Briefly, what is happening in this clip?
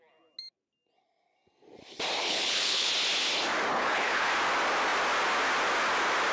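Rocket motors burning, picked up by the camera riding on the rocket.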